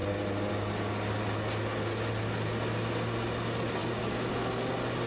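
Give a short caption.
Race car's engine heard from inside the cockpit, holding steady moderate revs while cruising under the safety car, with road and wind noise beneath.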